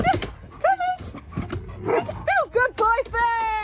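Alaskan malamutes whining and yipping: several short rising-and-falling calls, then one long drawn-out whine near the end.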